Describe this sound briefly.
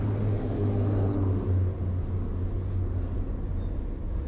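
Road ride noise on a bicycle-mounted action camera: wind rushing over the microphone.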